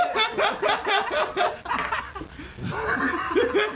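A person laughing in rapid, rhythmic bursts. The laughter breaks off about two seconds in and starts again about a second later.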